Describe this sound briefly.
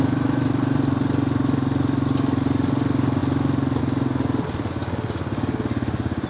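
Farm tractor engine running steadily as it pulls a round baler carrying a bale.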